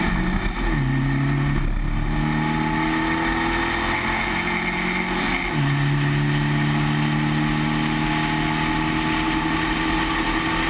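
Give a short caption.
Spec Racer Ford's four-cylinder race engine heard from on board at racing speed.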